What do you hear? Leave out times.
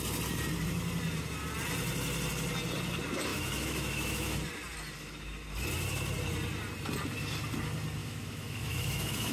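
Jeep Wrangler YJ rock crawler's engine working under load as it crawls over boulders, the revs rising and falling.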